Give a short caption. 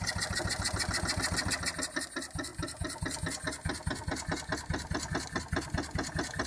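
Lidan two-stroke hot bulb crude-oil engine running in a boat, firing in a steady, even beat.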